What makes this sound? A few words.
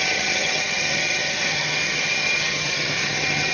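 stone saw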